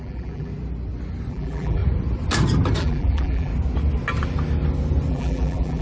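A sheet-metal side access door on a Caterpillar 320BL excavator slams shut about two seconds in, with a few quick rattling clicks right after and another click a couple of seconds later. A low steady rumble runs underneath.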